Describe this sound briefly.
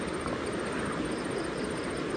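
River water rushing steadily.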